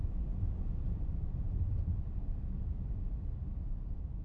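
Steady low rumble inside the flight deck of an Airbus A380 taxiing after landing, easing off slowly toward the end.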